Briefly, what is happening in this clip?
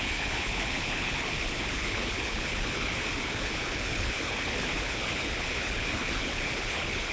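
Loud, steady rush of water pouring over a waterfall and check dam, an unbroken hiss with no pauses.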